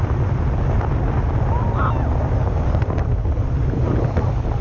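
Heavy wind buffeting the microphone of a camera on an inflatable towable ride pulled at speed behind a speedboat, with the rush and splash of water spraying off the hull as it skims the sea. A steady, loud rumble with no break.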